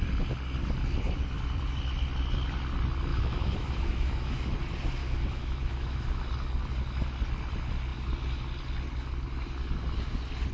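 A boat's engine running with a steady low rumble, mixed with wind buffeting the microphone and water splashing.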